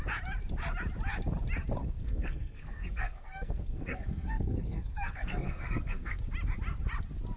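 Dog barking and yipping excitedly over and over, several short barks a second with brief pauses.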